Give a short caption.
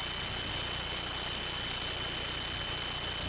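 Steady, loud, even hiss with a constant high-pitched whine running through it.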